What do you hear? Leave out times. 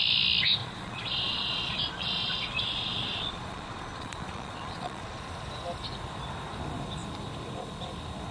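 Short, high, buzzy trilled calls of a small animal.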